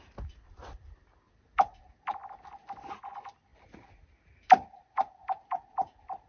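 Objects thrown onto thin lake ice, each landing with a sharp crack and skittering across in a run of quick ticks over a ringing, singing tone. There are two throws, one about two seconds in and another near five seconds.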